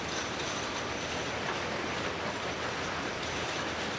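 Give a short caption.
Komatsu PC228 hydraulic excavator working in rock.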